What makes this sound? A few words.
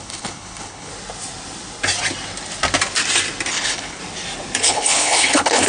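box lid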